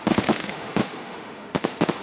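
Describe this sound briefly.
Aerial fireworks going off in rapid volleys of sharp bangs and crackling bursts, one after another.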